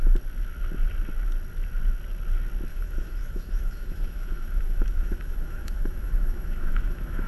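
Mountain bike rolling down dry dirt singletrack, with wind buffeting the bike-mounted camera's microphone as a steady low rumble and small scattered knocks and rattles as the bike goes over the trail.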